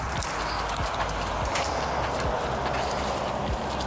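Peach-tree leaves and twigs rustling as clusters of small green peaches are pulled off by hand while the fruit is thinned, with scattered small clicks and snaps.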